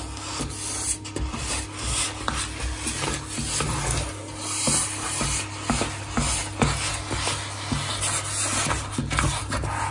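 Wooden spoon stirring and scraping a thick, sticky ghee-rich muscat (halwa) mixture around a pot in repeated rasping strokes. The mixture is near the end of cooking and stiff enough to come away from the sides of the pan.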